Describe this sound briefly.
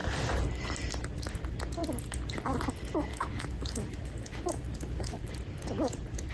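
Kitten lapping and chewing wet weaning food (milk mixed with kitten food) from a metal bowl: irregular small wet clicks and mouth smacks.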